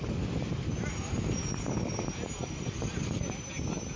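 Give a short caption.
Outdoor street noise: a steady low rumble with indistinct voices underneath.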